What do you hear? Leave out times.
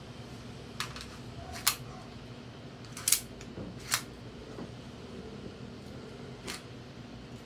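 Airsoft M1911 pistol being worked through a reload: a series of sharp clicks and clacks from the slide and magazine, about eight in all.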